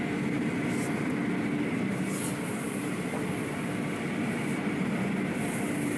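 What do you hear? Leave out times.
Automatic tunnel car wash machinery running, heard from inside a car: a steady rumble and hum, with brief hisses of water spray a few times.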